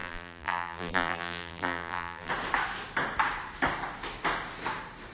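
Table tennis ball in a steady rally, struck back and forth by rubber paddles and bouncing on the table: a string of sharp clicks, about two or three a second, each ringing briefly in the room.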